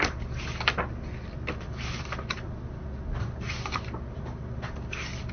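Stiff cardboard pages of a children's board book being flipped by hand: a string of short rustles, scrapes and light taps as pages turn and drop flat.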